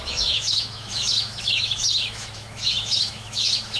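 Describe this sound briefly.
Small birds chirping in quick repeated bursts over a steady low hum.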